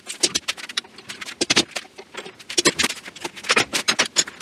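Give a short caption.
Metal sash clamps and a G-clamp being undone and taken off a glued-up board: a run of clicks, knocks and clanks.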